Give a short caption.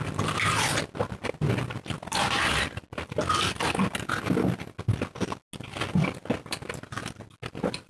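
Two people biting into and chewing wedges of fresh watermelon.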